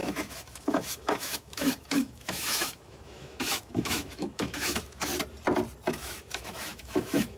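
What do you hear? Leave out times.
Irregular scraping and knocking on wooden stair treads.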